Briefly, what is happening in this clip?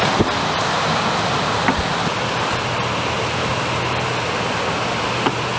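Steady hiss of heavy rain, with a few light clacks as shellac 78 rpm records are tipped against one another in a plastic crate.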